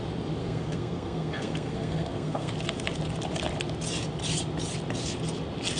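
Small silicone spatula stirring and scraping batter in a glass measuring cup: a quick run of scraping strokes that starts a couple of seconds in and gets busier toward the end, over a steady low hum.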